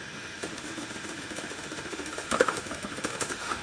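Typing on the Acer Aspire Switch 11's detachable keyboard dock: a quick run of light key clicks, with a louder flurry about two and a half seconds in.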